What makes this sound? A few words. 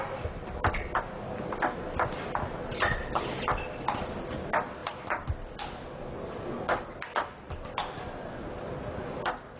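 table tennis ball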